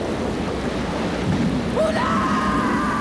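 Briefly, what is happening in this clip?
Storm at sea: a steady rumble of wind, rain and heavy sea.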